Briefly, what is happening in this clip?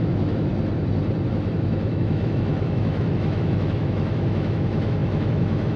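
German U-boat diesel engines running steadily: a low, unchanging drone with a fast, even pulsing beat.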